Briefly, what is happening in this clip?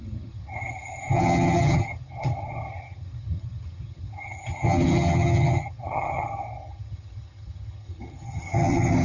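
A man snoring loudly while asleep.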